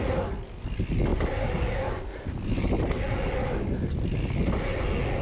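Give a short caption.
Dirt jump bike riding fast over an asphalt pump track: tyres rolling and rushing wind on the camera microphone, swelling and easing repeatedly. A faint steady hum and a few light ticks sit under the noise.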